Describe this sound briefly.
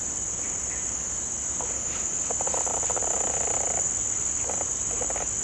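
A steady, high-pitched chorus of tropical insects.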